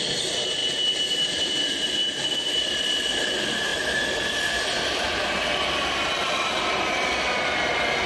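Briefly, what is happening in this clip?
Tram approaching through the tunnel and pulling into an underground station.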